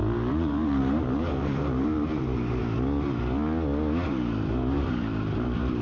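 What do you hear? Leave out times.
Husqvarna FC350 four-stroke single-cylinder motocross bike engine heard from on the bike, revving up and falling back again and again as the rider accelerates, shifts and slows for corners around the track.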